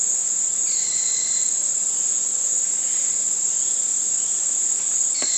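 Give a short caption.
Rainforest insect chorus.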